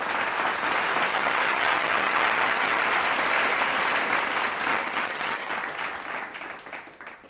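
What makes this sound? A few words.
applause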